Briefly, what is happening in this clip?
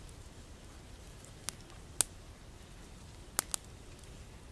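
Wood campfire crackling: sparse sharp pops and clicks at irregular intervals over a low steady background.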